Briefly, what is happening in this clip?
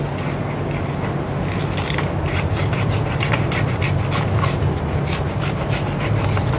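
Small scissors cutting paper: irregular, faint snips as a stamped image is cut out by hand along a curved, not straight, outline to make a mask.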